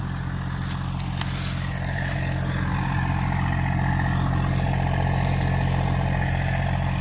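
Massey Ferguson GC1710 compact tractor's three-cylinder diesel engine running steadily, with a higher whine that drops in pitch about two and a half seconds in and then holds.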